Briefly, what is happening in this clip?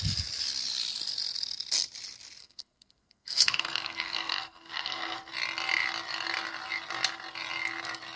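A Victory Valkyrie Beyblade Burst top.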